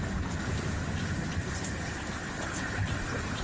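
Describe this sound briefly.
Steady rain with water running and gushing, and scattered small ticks of drops landing.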